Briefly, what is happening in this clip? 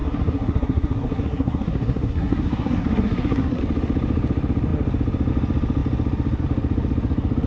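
Honda XR600R single-cylinder four-stroke engine running steadily while riding at town speed.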